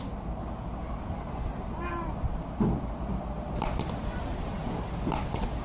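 A cat gives one short, faint meow about two seconds in, over a low steady hum. Two pairs of sharp clicks, the loudest sounds, come near four and near five and a half seconds in.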